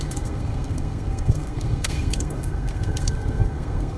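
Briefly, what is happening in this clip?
Mixed old-bakery ambience of boiling water and oven fire: a steady low rumble under a faint steady hum.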